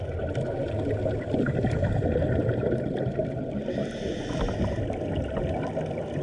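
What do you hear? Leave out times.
Underwater sound picked up through a dive camera.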